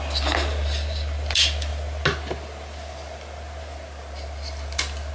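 About five sharp clicks and light taps as battery-powered LED pillar candles are handled, switched on and set back down on a tabletop; the loudest comes about one and a half seconds in.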